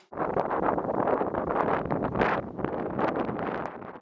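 Loud wind noise buffeting the camera microphone, drowning out any voices. It cuts in abruptly just after the start.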